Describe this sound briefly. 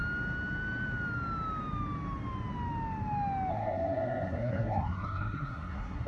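Siren in a slow wail.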